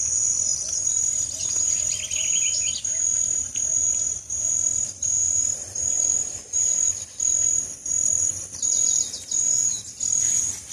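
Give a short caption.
Insects trilling in a steady high-pitched chorus that pulses in a regular rhythm, with scattered short bird calls.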